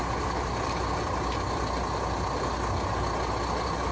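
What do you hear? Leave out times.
Large diesel engine running steadily.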